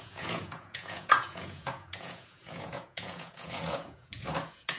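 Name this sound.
dough docker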